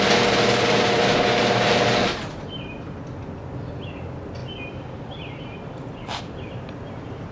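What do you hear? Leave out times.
Electric garage door opener raising a sectional overhead door under normal operation.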